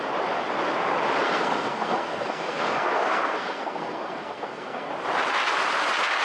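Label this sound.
RC plane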